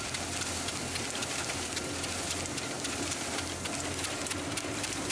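A machine running: a steady low hum under a loud, even rushing noise.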